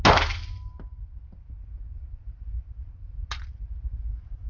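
A semi-automatic pistol fired once, a loud crack that reverberates in an indoor concrete range, followed about a second later by a short metallic tink. A second, sharper and quieter crack follows about three seconds later.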